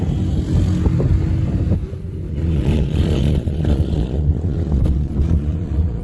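Motorcycle engines running on the move, with wind rumbling on the microphone and a few brief knocks.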